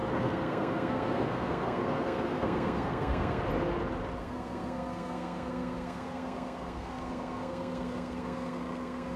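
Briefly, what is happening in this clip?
A berthing car ferry's diesel engines running close by: a steady drone with several held tones over a low rumble.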